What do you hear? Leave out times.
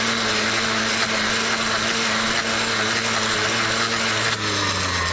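Stick edger running with its spinning blade cutting a sidewalk and driveway edge.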